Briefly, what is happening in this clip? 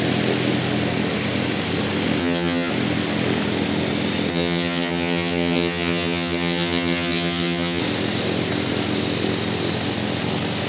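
Airbus H120 (EC120B) helicopter's turboshaft engine and rotors in flight.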